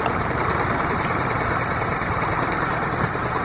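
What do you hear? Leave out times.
Small boat's engine running steadily.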